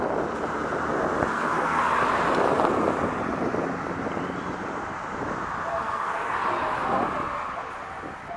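Highway traffic going by, a steady rush of tyre and engine noise that swells and fades as vehicles pass, with wind on the microphone.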